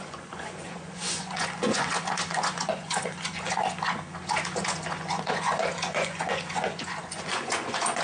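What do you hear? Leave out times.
A dog eating dry kibble from a stainless steel bowl: irregular crunching and clicks of teeth and food against the metal. The bowl clatters louder now and then.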